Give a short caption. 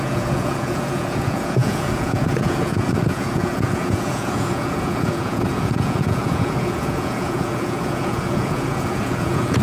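Steady background hum with a faint even drone, such as a fan or distant traffic.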